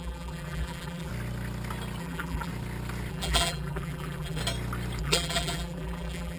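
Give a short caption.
Steady low hum of an animal tank's water pump with water trickling.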